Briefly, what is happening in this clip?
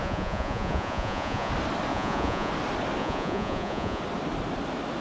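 Wind buffeting the microphone: a steady rushing roar with an uneven low rumble and no pitch to it.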